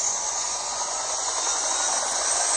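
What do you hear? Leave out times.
Soundtrack of a video playing through a Samsung Galaxy S3's loudspeaker: a steady hiss-like noise.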